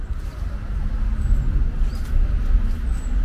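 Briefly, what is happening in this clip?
Footsteps of a person walking over a steady, fluctuating low rumble, with a few faint short high chirps.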